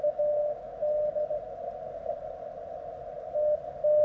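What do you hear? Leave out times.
Morse code (CW) signals on the 40 m band heard through a Recent RS-978 transceiver's speaker: a single beeping tone keyed in dots and dashes over band hiss.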